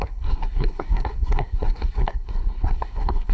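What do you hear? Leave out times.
Running footsteps on a dirt trail: quick, regular footfalls, heard through heavy wind and handling rumble on a hand-held camera carried by the runner.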